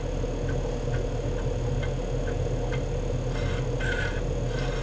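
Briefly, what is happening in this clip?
Apple IIe 5.25-inch floppy disk drive reading a program: a steady whir from the spinning disk with short chirps and ticks at irregular intervals as the head steps across the tracks.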